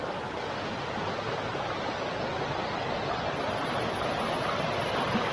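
Shallow rocky forest river running over stones in a steady rush of water. This is a calmer stretch of the stream a few hundred metres below a waterfall.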